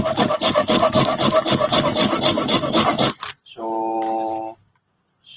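A hard lump of pot-baked salt scraped on a grater in rapid rasping strokes, several a second, grinding it into powder; the scraping stops about three seconds in, followed by a drawn-out spoken "so".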